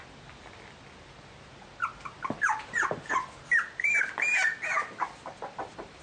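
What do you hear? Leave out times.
Three-week-old San'in Shiba puppy crying.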